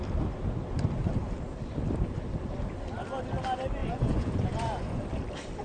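Wind buffeting the microphone, an uneven low rumble throughout, with faint voices calling out briefly around the middle.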